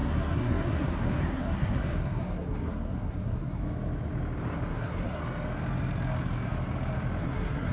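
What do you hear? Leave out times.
LS compact tractor's diesel engine running steadily as the tractor drives slowly past, a low, even engine drone.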